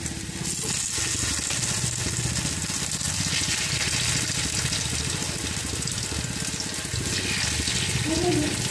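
Hot oil sizzling in a flat pan as pieces of besan-and-semolina snack are laid in to shallow-fry, the sizzle growing louder about a second in.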